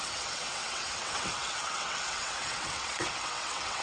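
Wild greens sizzling in a hot pan, a steady hiss, with two sharp knocks of a wooden spatula against the pan a little after three and four seconds in.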